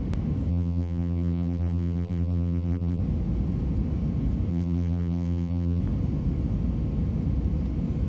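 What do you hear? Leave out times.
Steady low rumble of engine and airflow noise inside an Airbus A320's cabin on final approach.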